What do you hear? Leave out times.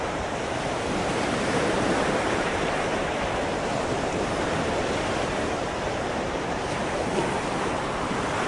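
Sea surf breaking on a sandy shore and rock breakwaters, an even rush that swells and eases, with wind buffeting the microphone.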